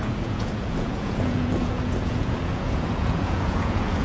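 City street traffic: cars and trucks running past with a steady rumble of engines and tyres.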